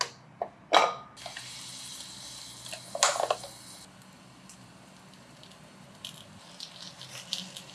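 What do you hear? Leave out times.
Kitchen handling sounds.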